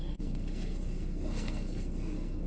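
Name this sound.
car engine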